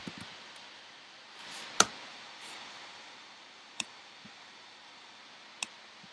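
A few sharp clicks of a computer mouse over a faint steady hiss: a cluster of light clicks near the start, one loud click a little over one and a half seconds in with a brief rustle just before it, and single clicks around three and a half and five and a half seconds in.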